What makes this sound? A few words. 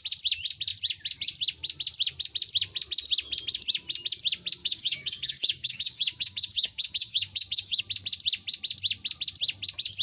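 bird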